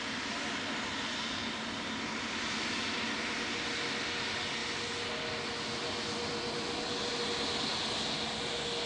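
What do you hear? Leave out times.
Jet airliner on landing approach.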